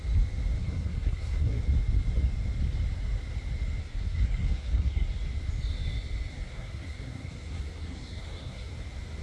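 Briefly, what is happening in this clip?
Outdoor ambience: a low, uneven rumble of wind on the microphone.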